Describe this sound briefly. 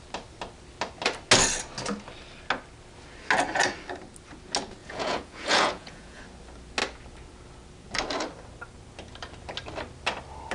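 Irregular metallic clicks and clacks from an armorer's wrench and torque wrench working an AR-15 barrel nut, as the wrench is set and pulled to tighten the nut.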